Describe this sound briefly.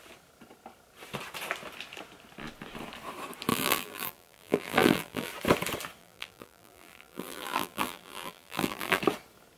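Knife slicing packing tape on a cardboard shipping box, and the cardboard flaps being pried and torn open: an irregular run of scrapes, rips and rustles.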